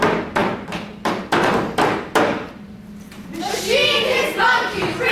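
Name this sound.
performers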